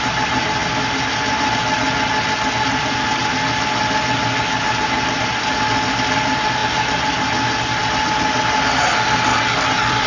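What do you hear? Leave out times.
Small metal-turning lathe switched on and running steadily with a steady whine while it bores out the inside of a brass crown wheel blank.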